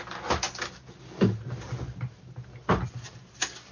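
A few separate knocks and clicks of hard objects being handled and set down on a wooden desk.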